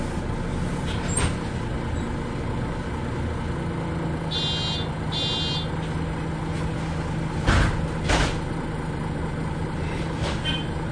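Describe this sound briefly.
MAN NL323 Lions City Euro 6 city bus heard from inside, its diesel engine running with a steady drone.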